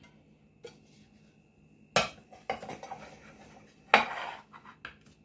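A glass baking dish and a serving tray knocking and clattering as the dish is set on the tray and turned over. There are two sharper knocks, about two seconds in and about four seconds in, with lighter clinks between them.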